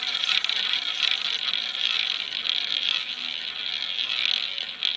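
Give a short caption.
Roulette ball rolling around the track of a spinning roulette wheel, a steady high whirring hiss.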